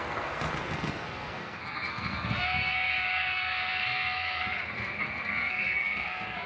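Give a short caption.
Lionel LionChief Plus 2.0 0-6-0T O-gauge steam locomotive running on track with its onboard sound system.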